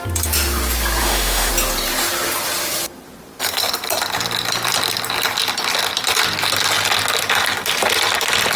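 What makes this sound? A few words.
spoon stirring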